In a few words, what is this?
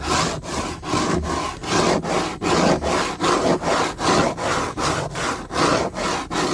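cutting board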